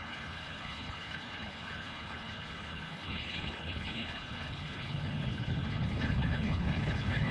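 Jet airliner engines at taxi power: a steady whine over a low rumble, the rumble growing louder from about five seconds in.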